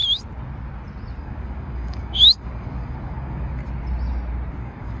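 A dog's squeaky ball squeaking twice as it is squeezed: a short wavering squeak at the start and a rising squeak about two and a half seconds in. A faint low hum runs underneath.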